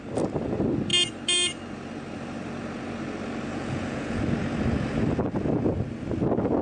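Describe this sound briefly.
Skid steer loader running and driving, a low uneven machine rumble.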